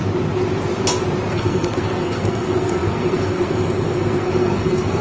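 A steady low hum throughout, with faint soft sticky clicks of oiled hands folding and squeezing soft dough over a plastic bowl; one sharper click about a second in.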